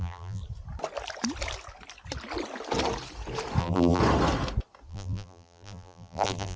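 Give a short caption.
Noises of a canoe being paddled into shore: water splashing, knocks and scrapes on the hull, in several short bursts that break off suddenly.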